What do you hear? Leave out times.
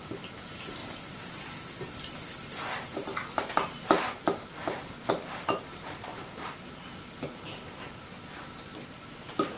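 Hands mixing dry flour in a stainless steel pot, giving faint light taps and knocks against the metal.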